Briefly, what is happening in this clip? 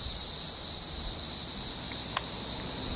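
Steady, high-pitched chorus of insects.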